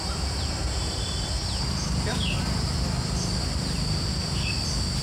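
Outdoor orchard ambience: a steady high-pitched insect drone with several short, falling bird calls scattered through it, over a low rumble.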